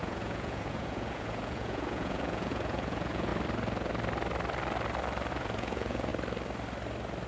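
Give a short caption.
Rotors and motors of a small remote-controlled camera helicopter buzzing steadily in flight, with a constant thin high whine above.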